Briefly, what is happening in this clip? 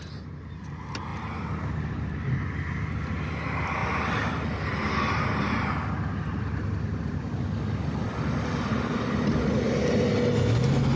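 1994 Chevrolet S-10 Blazer's 4.3-litre V6 pulling hard under acceleration, heard from inside the cab over road and wind noise that grow louder with speed.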